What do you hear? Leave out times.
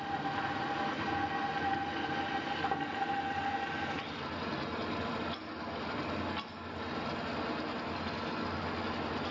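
Vertical bandsaw running and cutting a hand-fed workpiece: a steady tone over dense cutting noise.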